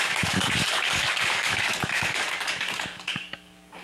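An audience applauding: a short round of many hands clapping that thins out and dies away about three and a half seconds in.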